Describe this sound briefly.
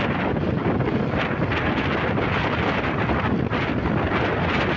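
Riding a motorbike along an open road: the engine runs steadily under wind rushing over the microphone.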